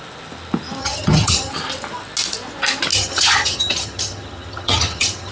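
Young Shiba Inu playing with a small soft ball: a run of short scuffling noises as it mouths and carries the ball, with a soft thump a little over a second in and another near the end.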